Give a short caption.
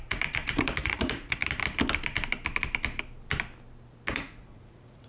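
Fast, continuous typing on a Keychron V1 Max mechanical keyboard with Gateron Jupiter Red linear switches and OEM-profile keycaps, fitted in a 3D-printed case: a dense run of key clacks.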